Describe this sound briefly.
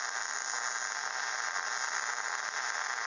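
Electric arc welding: the arc burns without a break, laying one continuous weld bead on steel, an even steady hiss.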